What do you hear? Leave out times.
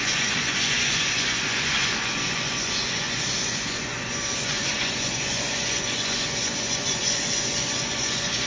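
Opolar handheld electric air duster (a 33,000 RPM battery blower) running continuously, a steady high whine over a loud rush of air as it blows dust out of a graphics card's cooler. The level dips and swells slightly as the nozzle moves.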